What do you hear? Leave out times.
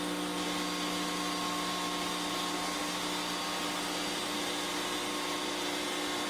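SHMS1530A CNC router's spindle milling MDF, with its dust extraction drawing air at the cutter: a loud, steady whine over a hiss.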